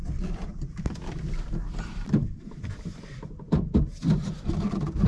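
Handling noise of a portable spot air conditioner being carried into a camper van and set down: low rumbling and bumps with several sharp knocks, the loudest about 0.5, 2.1 and 3.5 seconds in.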